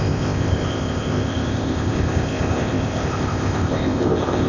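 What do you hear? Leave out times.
Eurocopter AS350's Turbomeca Arriel turbine and rotor heard from inside the cabin: a steady drone with a low hum and a high whine.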